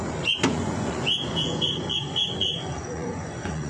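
A whistle blown in a quick run of short, high toots, about four a second, over the steady rumble of traffic and an idling engine; a sharp click comes about half a second in.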